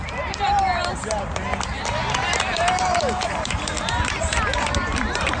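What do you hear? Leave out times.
Scattered shouting and calling voices of players and sideline spectators during an outdoor youth soccer match, distant and overlapping.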